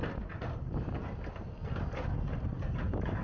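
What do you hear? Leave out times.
Kobelco SK250 long-reach excavator's diesel engine running steadily.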